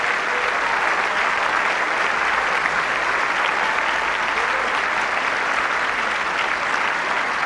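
A large audience applauding steadily and at length, with many people on their feet in a standing ovation.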